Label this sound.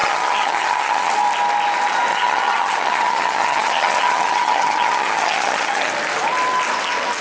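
crowd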